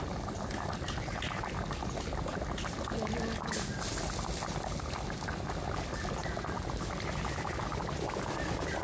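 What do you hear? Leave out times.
Egg and potato curry boiling hard in a large iron kadai.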